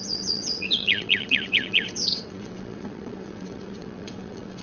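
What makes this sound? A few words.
birds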